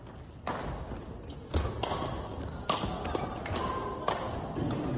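Badminton rackets striking a shuttlecock in a doubles rally: a series of sharp hits roughly a second apart, echoing in a large hall, with a dull thud about one and a half seconds in.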